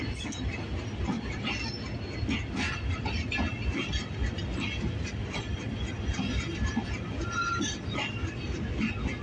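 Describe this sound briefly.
Arriving passenger train's coaches rolling slowly past: a steady rumble of wheels on rail with repeated clacks over the rail joints and short wheel squeals now and then.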